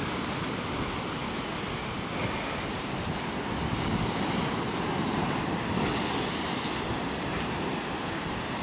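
Sea surf breaking and washing over a rocky shore. About five and a half seconds in, one wave crashes against the rocks with a louder splash and hiss.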